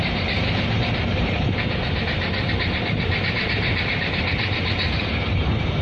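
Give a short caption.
An engine running steadily.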